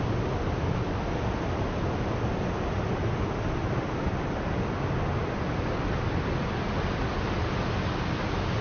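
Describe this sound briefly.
Waterfall and mountain stream rushing steadily, an even, unbroken hiss of falling and running water.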